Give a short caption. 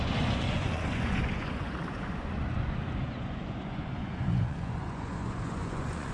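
Road traffic on a rain-wet street.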